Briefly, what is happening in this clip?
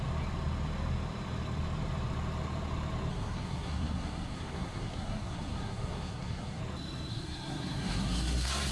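Engines of cars and trucks driving slowly past one after another, among them a lifted 1990s Ford F-series pickup and a Ford Mustang convertible.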